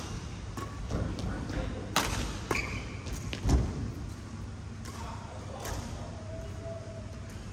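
Badminton rally: a shuttlecock hit sharply by rackets about five times, the hits echoing in a large hall. A thump about three and a half seconds in is the loudest sound.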